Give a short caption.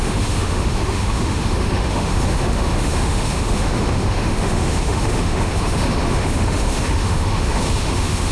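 Loud, steady, low engine drone of large river passenger launches running at speed, mixed with the rush of churning water and wind. The drone runs unbroken, heaviest in the low bass.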